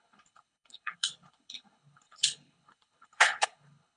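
A few scattered clicks and light knocks of small objects being handled close to a computer microphone. The loudest is a pair near the end.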